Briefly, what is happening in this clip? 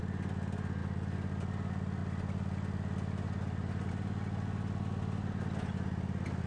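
Tractor engine running steadily under way, loud and even, with no change in speed.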